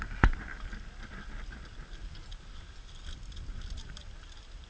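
Wind rumbling on the microphone, with a sharp click about half a second in and a few fainter ticks.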